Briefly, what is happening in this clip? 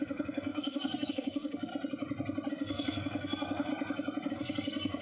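Twin-cylinder reciprocating air compressor pump, driven by an electric motor, running steadily with a fast, even pulse.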